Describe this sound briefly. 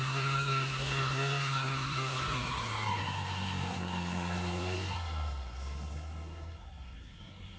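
Off-road vehicle engine running at low revs.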